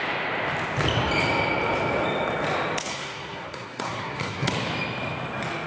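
Badminton rallies: rackets striking shuttlecocks in irregular sharp knocks, with players' footsteps on the wooden court floor, echoing in a large sports hall.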